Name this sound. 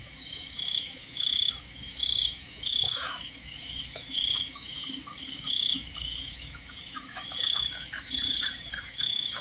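cricket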